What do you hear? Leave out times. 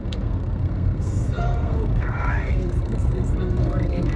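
Steady low rumble of a car's cabin while driving.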